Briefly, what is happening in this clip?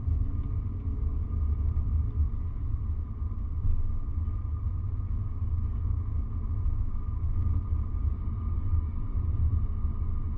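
Car interior noise while driving slowly: a steady low rumble of the engine and tyres on the road, heard from inside the cabin.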